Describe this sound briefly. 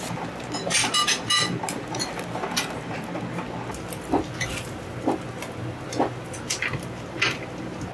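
Metal kitchen utensils clinking and knocking against pans and dishes in irregular, scattered strokes, a few ringing briefly.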